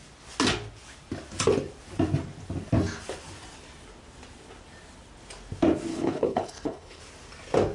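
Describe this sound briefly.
Irregular knocks and clacks of a toddler handling plastic jars and lids and opening and shutting the doors of a wooden cabinet, some strikes in quick clusters.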